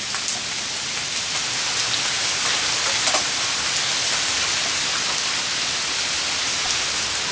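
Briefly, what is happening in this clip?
Steady rain falling and splashing into puddles and onto the ground, with scattered louder drips.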